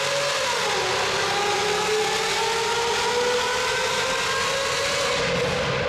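Mercedes-Benz W140 S600's V12 with a Brilliant aftermarket exhaust accelerating hard in a tunnel, heard from inside the cabin. The revs climb, fall at an upshift about half a second in, then climb steadily again.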